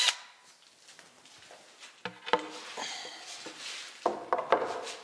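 Wooden kitchen cabinet doors and their metal hinges being handled: a short, loud ringing clank at the start, then scattered light knocks and clicks.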